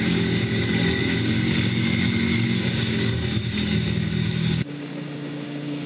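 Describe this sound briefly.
Car engine held at high revs while the car skims across a river, over a hiss of water spray.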